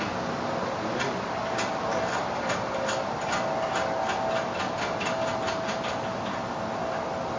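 Ratchet wrench clicking in a quick run, about five clicks a second for around five seconds, as a hold-down bolt on the CNC mill's shipping pallet is worked loose.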